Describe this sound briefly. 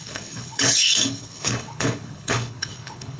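Steel spatula scraping and tapping against a flat griddle (tawa) as a stuffed paratha is pressed and turned. It gives scattered short clicks.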